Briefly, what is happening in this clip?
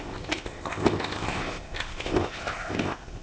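Close-miked crunching and chewing of crushed matcha ice, a dense run of small crisp crunches as the ice is bitten and ground between the teeth.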